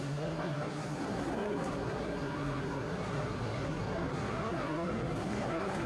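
Jet airliner's engines giving a steady loud rumble as it climbs out after takeoff.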